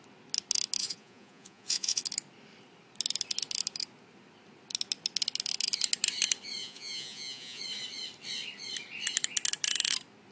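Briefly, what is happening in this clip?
Fingers run down the teeth of a comb again and again, each stroke a quick zipping rattle of rapid clicks.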